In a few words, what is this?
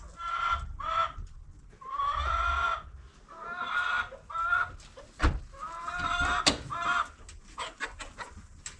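chicken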